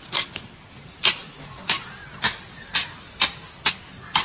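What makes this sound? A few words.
hoe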